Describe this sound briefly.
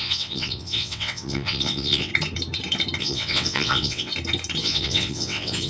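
Refined cooking oil heating in an iron kadhai on a gas burner, crackling and spitting steadily as it gets hot.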